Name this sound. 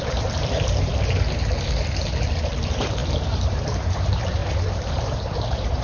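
fountain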